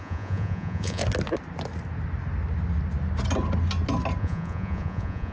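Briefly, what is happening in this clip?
Metal tools and strut parts clinking and knocking a handful of times over a steady low hum, during front strut removal.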